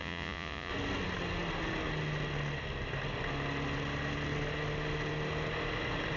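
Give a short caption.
Race car engine at racing speed, heard from on board.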